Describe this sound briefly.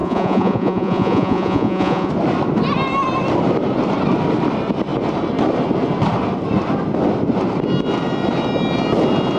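Firecrackers crackling continuously in a dense run of small pops, with people's voices calling out over them.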